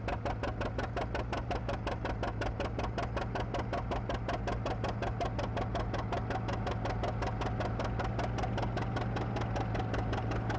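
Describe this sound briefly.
Antique farm tractor engine chugging steadily with an even beat from its firing pulses as it pulls a plow through the soil.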